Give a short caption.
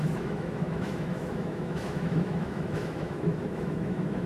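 Steam locomotive running along the line with its train: a steady low rumble of running gear and wheels on the rails.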